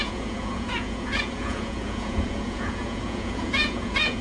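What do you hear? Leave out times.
Zebra finches calling.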